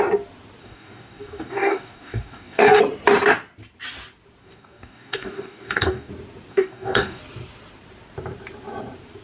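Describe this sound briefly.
Irregular metallic clinks and knocks, some briefly ringing, from the steel collet, collet nut and cutter being handled on the spindle nose as the collet is turned half a turn and refitted.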